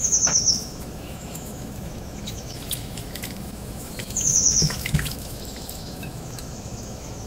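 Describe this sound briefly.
Recorded wild birds on a winter morning.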